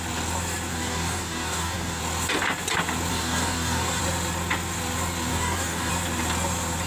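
JCB 3DX backhoe loader's diesel engine running steadily under load as the backhoe digs soil. Two sharp knocks sound a little over two seconds in, about half a second apart.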